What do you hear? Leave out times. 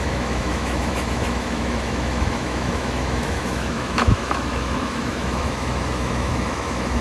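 Steady low room hum and hiss, like a fan or air conditioner.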